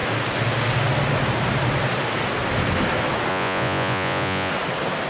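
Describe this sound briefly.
Steady rushing seaside noise of the open air.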